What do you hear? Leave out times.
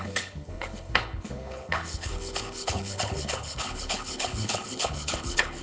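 Chef's knife chopping green onions on a cutting board.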